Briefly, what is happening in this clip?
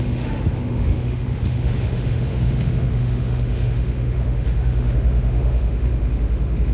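Outdoor ambience dominated by a steady low rumble, with a few faint ticks.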